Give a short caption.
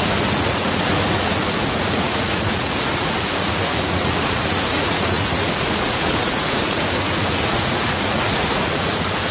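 Water running and churning in a stainless steel sink under a flowing-water ultrasonic cleaning system: a steady, even hiss with a faint high whine above it.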